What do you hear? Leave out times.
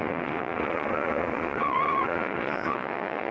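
Steady rushing wind buffeting the microphone of a camera carried on a paraglider in flight.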